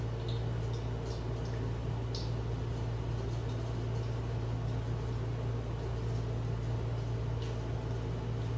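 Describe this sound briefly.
A steady low mechanical hum, with a few faint soft taps and rustles of a hand dredging chicken pieces in flour.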